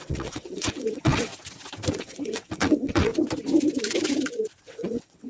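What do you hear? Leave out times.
Pigeons cooing in a loft of wire-mesh coops, a run of low, repeated coos, with scattered knocks and clicks from the coop fronts.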